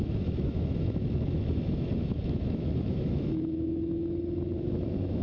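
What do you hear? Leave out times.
Steady wind and road noise from a vehicle travelling at speed down a mountain road.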